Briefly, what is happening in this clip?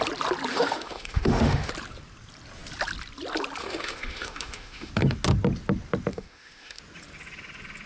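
Water splashing at the side of a plastic fishing kayak, with scattered knocks and a few dull thumps against the hull as gear and a fish are handled.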